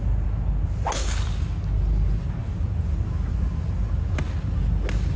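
Golf driver striking a ball: one sharp, loud crack about a second in. Two fainter cracks of other golfers' drives follow near the end.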